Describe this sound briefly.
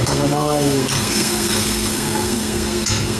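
Tomato gravy sizzling in a frying pan over a gas flame while a spatula stirs it, with a few sharp clicks of the spatula against the pan.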